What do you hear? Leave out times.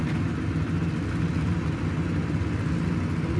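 Diesel engines of several two-wheel hand tractors running steadily, giving a continuous low rumble.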